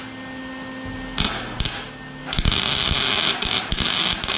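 MIG welder arc tack-welding a steel exhaust header pipe. Two brief crackles about one and a half seconds in, then a steady crackling arc from about two and a half seconds in.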